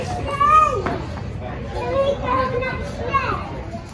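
Background voices of other people, with a child's high-pitched voice calling out about half a second in and further talking after it.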